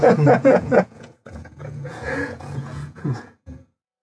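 Men laughing in quick pulses for about the first second after a joke, then fainter voices and small noises in a small cabin.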